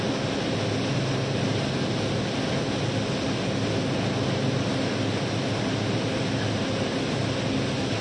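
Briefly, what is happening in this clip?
Gravel pouring down a chute in a steady, even rush, with no single stones standing out.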